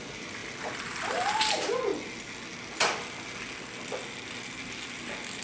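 Homemade domino chain reaction running: a wooden ball finishing its roll down a wooden ramp track into the dominoes, which topple with light clicking. A short rising-and-falling tone about one and a half seconds in and a sharp knock about a second later stand out over a steady hiss.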